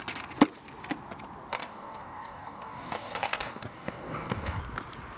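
Inline skates on a concrete skatepark: scattered sharp clacks of hard skate parts knocking on the concrete, the loudest about half a second in and a quick cluster past the middle, then a short low rumble of wheels rolling over concrete near the end.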